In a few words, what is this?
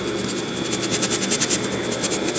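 spice shaker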